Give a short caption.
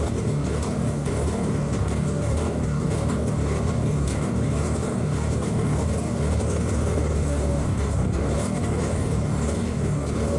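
1968 Eaton Viking snowmobile's air-cooled two-stroke engine running continuously, its speed rising and falling a little.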